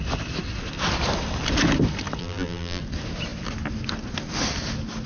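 Hands handling fishing tackle in a kayak: soft clicks and rustles, with one louder knock about two seconds in.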